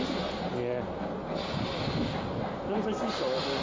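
Indistinct voices of people chatting on a station platform, heard in short snatches over a steady background hiss of station noise.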